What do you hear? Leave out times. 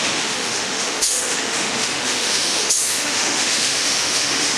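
Double-stack container train's well cars rolling past at close range: a steady, loud rumble of wheels on rail with repeated clicking over the rail joints.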